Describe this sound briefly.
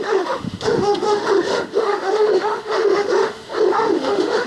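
Bucovina shepherd dogs barking and yelping almost without pause, many short calls overlapping, with only brief lulls.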